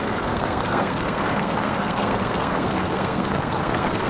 The biggest spurt in the background produces a lot of whiffs and splashes. Close to the recorder the mud produces a lot of tiny bubbles.
The audio has been cropped to eliminate plane's noises from the near airport.
No other modifications has been done.
TASCAM DR100 MKII
Manziana RM, Italy, October 2014